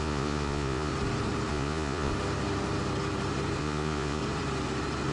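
A TYM loader tractor's diesel engine running at a steady speed as the tractor drives along: an even drone with a constant pitched hum.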